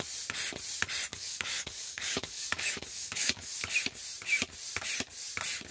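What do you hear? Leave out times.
Manual air pump inflating a vinyl inflatable rooster.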